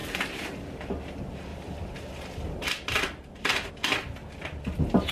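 Plastic bubble wrap crinkling and rustling in irregular bursts as it is pulled open by hand.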